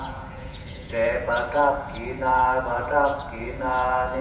Soundscapes > Urban
Recording of a Buddhist monk speaking in Chiang Khong, Thailand. Calm voice, spiritual tone, with occasional background temple sounds.